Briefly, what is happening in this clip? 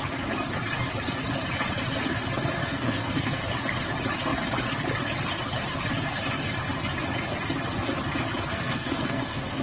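Running water flowing steadily, an even, unbroken noise.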